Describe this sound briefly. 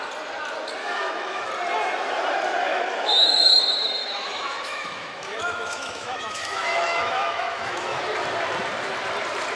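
Indoor handball game sound: the ball bouncing on the court under a steady hum of crowd and player voices in the hall.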